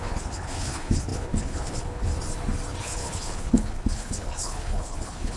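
Marker pen writing on a whiteboard: faint, scratchy squeaks of pen strokes with light taps as words are written out in a steady run.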